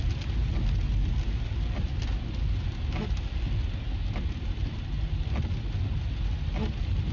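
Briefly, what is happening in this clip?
Inside a car driving on a rain-soaked freeway: a steady low rumble of engine and tyres on wet road, with raindrops ticking on the windshield throughout.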